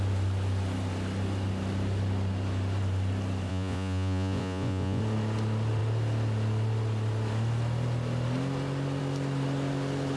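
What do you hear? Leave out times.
Sea-Doo jet boat's engine running under way while towing a tube.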